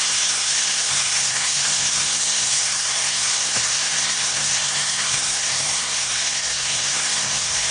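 Salsa verde sizzling steadily in a frying pan with browned bacon, corn and onion, stirred with a plastic spatula.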